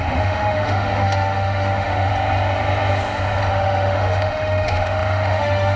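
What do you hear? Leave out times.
Ford Escort Mk2 Cosworth race car's engine under full race load, heard from inside the stripped cabin, its pitch rising and falling repeatedly as it accelerates, shifts and slows for corners, with a heavy low drone of drivetrain and road noise beneath.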